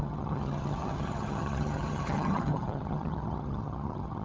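Three or four quick knocks and thumps in an aluminium fishing boat a little over two seconds in, over steady outdoor background noise.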